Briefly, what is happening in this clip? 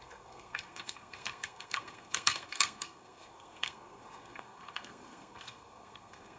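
Scattered light clicks and taps of small hard parts of a radio-controlled model car being handled.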